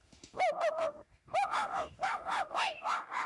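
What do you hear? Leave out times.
A man imitating a dog with his voice: short yelps.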